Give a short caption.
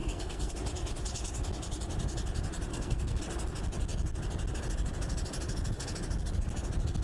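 Homemade steam motorcycle's steam engine running under way, giving off a continuous hiss of venting steam over a low rumble of wind and road noise.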